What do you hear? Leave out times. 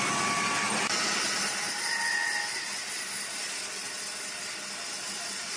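Electric horizontal band sawmill running its band blade through a large log.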